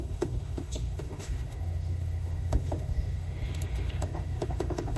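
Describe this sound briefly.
Buttons on a Generac Evolution 2.0 generator controller keypad being pressed in quick succession: a string of small, irregular clicks over a steady low rumble.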